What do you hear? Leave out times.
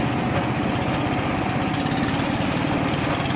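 Small engine of borehole well-drilling equipment running steadily at an even speed.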